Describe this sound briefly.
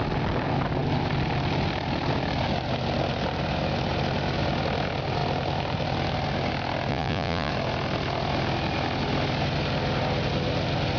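Jacobs R-755 seven-cylinder, air-cooled radial aircraft engine running steadily on a ground-run stand, its propeller turning.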